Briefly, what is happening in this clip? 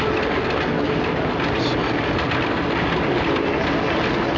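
Aerial fireworks going off continuously: a dense, steady crackle of many small pops and bangs.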